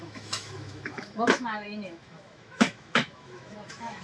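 Cardboard laptop shipping box being handled and opened on a glass counter: a few sharp, short cardboard knocks, two of them close together near the end.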